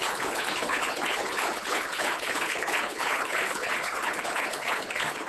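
Audience applauding, many people clapping together, easing off slightly near the end.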